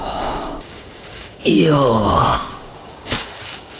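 A person's breathy exhale, then a long sigh falling in pitch, with a short click near the end.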